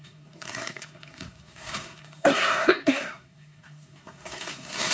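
A person coughing once, briefly, about two and a half seconds in, over a steady low hum.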